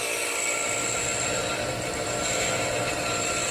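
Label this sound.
bench grinder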